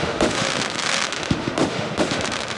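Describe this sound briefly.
Fireworks display.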